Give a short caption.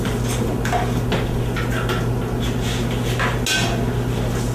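Scattered light clicks and knocks as an electric guitar is handled and its strap put on, over a steady low hum.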